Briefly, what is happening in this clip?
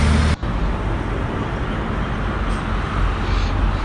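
Road traffic on a bridge roadway.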